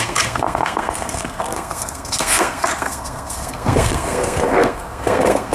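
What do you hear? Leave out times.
Metal tools clinking and clattering irregularly against a motorcycle's rear hub: the chain-adjusting pin spanner and extension bar being fitted onto the adjuster's lugs and worked to turn it.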